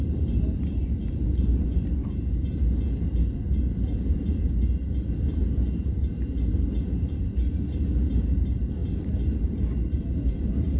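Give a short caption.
Freight train of CBH grain hopper wagons rolling past over a level crossing: a steady, continuous low rumble of wagon wheels on the rails.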